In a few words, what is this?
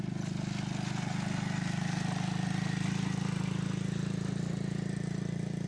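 engine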